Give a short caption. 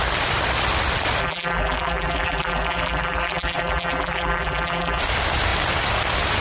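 Steady rain: an even hiss with faint scattered ticks of individual drops, unchanging throughout.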